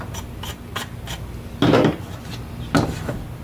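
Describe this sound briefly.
Handling sounds of metal tools on a tabletop: a run of light clicks.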